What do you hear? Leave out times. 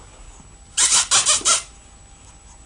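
Puppies scuffling and playing in a fabric dog bag.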